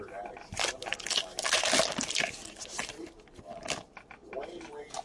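A foil trading-card pack being torn open and its wrapper crinkled, a quick run of crackling tears loudest about a half to two and a half seconds in, followed by softer rustling as the cards are handled.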